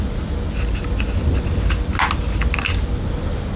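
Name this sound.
screwdriver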